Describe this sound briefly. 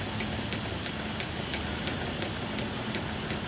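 Double-acting slide-valve model mill engine running slowly on compressed air as the supply pressure runs down. There is a steady hiss of air.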